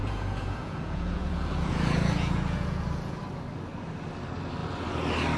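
Road traffic: a steady low rumble, with two vehicles passing by, one about two seconds in and another near the end.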